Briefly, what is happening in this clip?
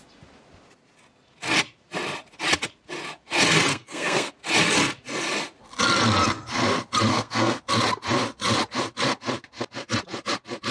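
A long two-man handsaw sawing through wood, pushed and pulled between two people.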